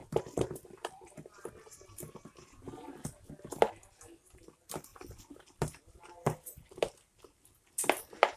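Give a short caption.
A hand mixing thick gram-flour (besan) batter in a steel bowl.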